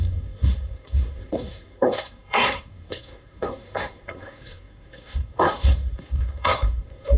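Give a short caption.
A spatula stirring dry, crumbly rice flour mixed with milk cream in a kadai.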